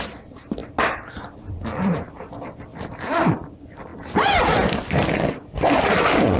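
Zip of a fabric carry bag being pulled open in short rasping strokes, the longest and loudest pulls coming in the last two or three seconds.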